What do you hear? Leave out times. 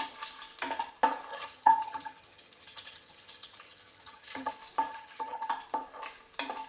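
Whole spices sizzling in hot ghee and oil in an aluminium pressure-cooker pan as they are tempered, stirred with a wooden spatula.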